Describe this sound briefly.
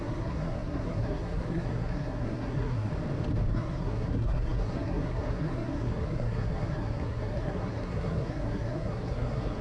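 Car cabin noise while driving: a steady low rumble of engine and tyres on the road, with a faint steady whine above it. A few brief bumps stand out.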